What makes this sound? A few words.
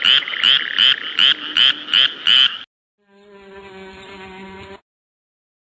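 croaking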